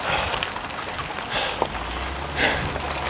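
Bicycle tyres rolling over a gravel road with wind on the microphone, and a cyclist breathing hard, a heavy exhale about once a second after a hard climb.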